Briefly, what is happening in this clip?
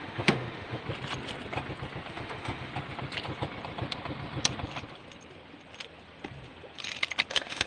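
Motorcycle engine running while riding over a rough dirt track, with several surges of revving.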